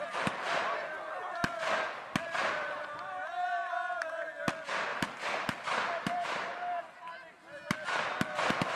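Firecrackers going off in irregular sharp bangs, well over a dozen, over a crowd shouting and cheering.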